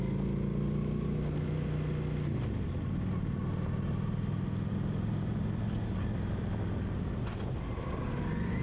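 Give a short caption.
Honda Shadow Spirit VT750's V-twin engine running steadily under way on a gravel road, over a constant hiss of tyres and wind.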